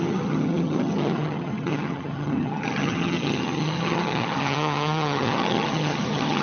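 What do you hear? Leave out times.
Small demolition derby cars' engines revving hard and falling back over and over, several at once.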